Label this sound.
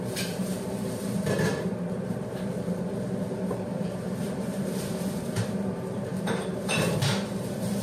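knife chopping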